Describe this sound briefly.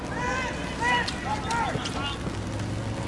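Scattered distant shouts and calls from soccer players and spectators across the field, over a steady low background rumble. The calls get louder and come in a cluster late in the stretch.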